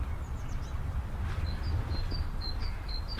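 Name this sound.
cat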